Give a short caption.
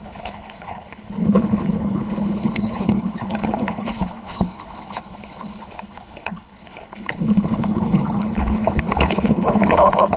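Scuba diver breathing underwater through a regulator.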